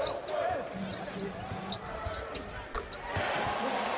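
Live game sound in a basketball arena: a ball bouncing on the hardwood court and sneakers squeaking, over crowd voices. There is one sharp knock about three seconds in.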